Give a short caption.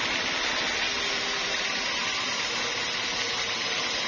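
Band sawmill running with its blade cutting lengthwise through a squared log of African acacia: a steady, even machine noise with a strong high-pitched band that does not change.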